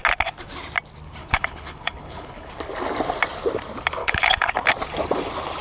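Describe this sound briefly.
A hooked bass splashing and thrashing in shallow water as it is reeled to the bank. Sharp clicks and knocks from handling the rod and reel run through it.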